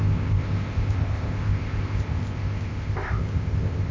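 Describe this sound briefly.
Road traffic on a city street: a steady low rumble of car engines running.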